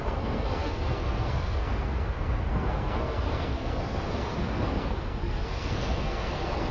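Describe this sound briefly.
Wind rumbling steadily on the microphone over surf washing against shoreline rocks.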